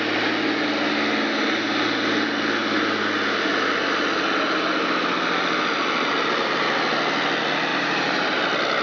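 John Deere farm-stock tractor's diesel engine running flat out under heavy load as it drags a weight-transfer sled, a loud steady run with thick black smoke from the stack.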